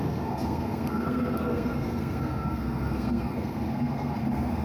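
Docklands Light Railway train running along its track, heard from inside the front car: a steady rumble of wheels on rails, with a faint high whine for about a second, beginning a second in.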